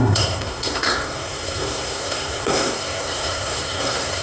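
A spiced onion masala sizzling in a nonstick frying pan as a spatula stirs it. A few sharp knocks and scrapes of the spatula against the pan come in the first second, and one more comes a little past halfway.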